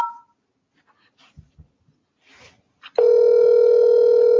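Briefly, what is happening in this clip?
Telephone line heard over the call.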